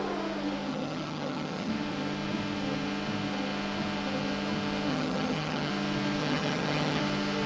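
Quicksilver MX ultralight's engine running steadily at climb power during takeoff, a constant drone at an even pitch.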